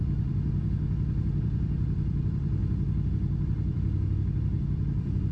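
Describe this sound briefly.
Yamaha Wolverine RMAX's 999 cc parallel-twin engine idling steadily at about 1,300 rpm, running on a freshly flashed Weller Racing tune.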